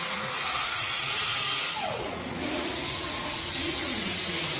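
Compressed-air gun with a long nozzle hissing steadily, easing briefly about two seconds in.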